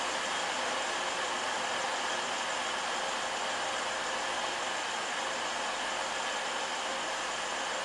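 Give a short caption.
TransPennine Express diesel multiple units running through the station. First a unit rumbles along the platform with wheel-on-rail noise.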